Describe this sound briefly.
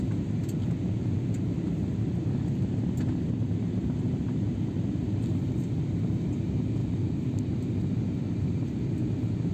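Jet airliner cabin noise in flight, heard from a window seat: a loud, steady low rumble of engines and airflow with a faint even hum in it.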